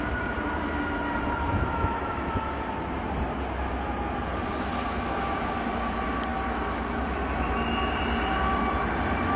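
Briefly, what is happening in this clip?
Class 66 diesel-electric locomotive, with its two-stroke V12 engine, hauling a freight train of covered wagons.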